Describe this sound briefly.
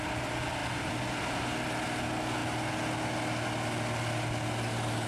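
Heavy Hino diesel trucks pulling loaded up a tight bend one after another, engines working hard under load.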